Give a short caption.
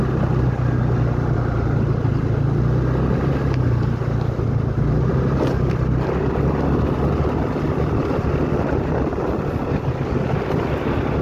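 Small engine of the moving vehicle carrying the camera, running at a steady speed, with wind rushing over the microphone.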